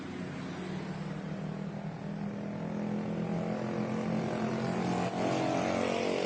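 A motor vehicle's engine running with a steady hum that grows louder over the second half.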